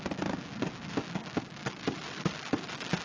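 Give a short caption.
A 50-shot, 2-inch fireworks display cake firing a rapid run of shots, each shell going up on a tail and bursting, with the silver crackle stars crackling between the bangs.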